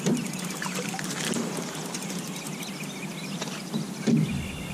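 A small bass being reeled to a boat and lifted aboard: light splashing and handling noises with scattered small ticks, then a single loud thump about four seconds in.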